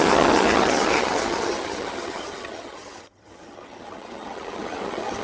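Beach ambience: the steady rush of ocean surf. It fades about one and a half seconds in, cuts out for an instant about three seconds in, then builds back up.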